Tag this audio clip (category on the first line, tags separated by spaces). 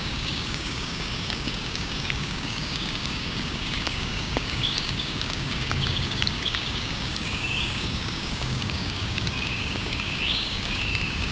Soundscapes > Nature
artistic-intervention Dendrophone modified-soundscape natural-soundscape nature raspberry-pi sound-installation soundscape weather-data